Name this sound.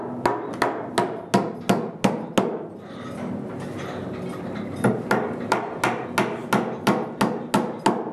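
hammer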